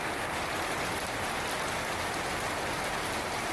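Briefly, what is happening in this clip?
Steady rain falling on trees, shrubs and a wet paved yard: an even, unbroken wash of rain with no thunder or other events.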